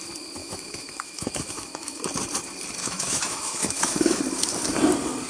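Hoofbeats of an American Paint Horse galloping and frolicking on grassy pasture ground, an uneven run of dull thuds that grows louder about four seconds in.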